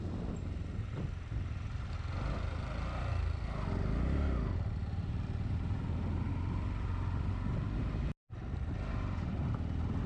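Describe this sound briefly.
Bajaj Pulsar NS125 motorcycle running under way on a rough, partly unpaved road, with a heavy steady low rumble throughout.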